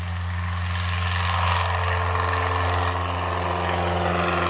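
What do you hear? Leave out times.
1978 Cessna 172N Skyhawk's four-cylinder Lycoming piston engine and propeller at full take-off power as the plane lifts off and climbs past. The drone swells, its pitch drops as the plane goes by, and it eases slightly as the plane climbs away.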